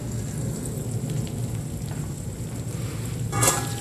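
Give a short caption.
Sliced onions and chillies sizzling in hot oil in an aluminium wok.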